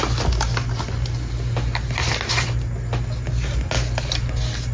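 Sheets of paper rustling and sliding as a printed packet is handled and a page is turned, in short irregular swishes over a steady low hum.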